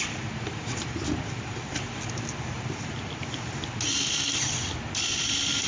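Corded electric screwdriver running in two short bursts, each about a second, backing screws out of the plastic underside of a robot vacuum. Before that, light clicks of the vacuum's plastic being handled.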